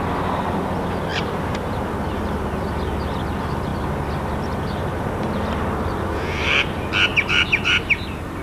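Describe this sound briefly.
Steady hum and rush of an old electric suburban train set standing at a platform.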